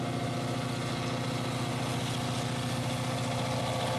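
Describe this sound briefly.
HŽ series 2062 diesel locomotive running steadily as it approaches and passes.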